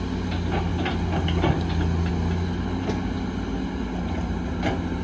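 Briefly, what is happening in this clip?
Diesel engine of heavy earthmoving machinery running steadily, its note rising and falling a little with load, with a few sharp metallic knocks scattered through it.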